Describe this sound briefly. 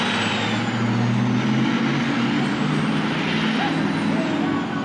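A large vehicle going by.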